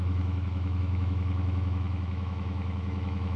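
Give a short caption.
2023 Dodge Charger Scat Pack Daytona's 6.4-litre (392) HEMI V8 remote-started.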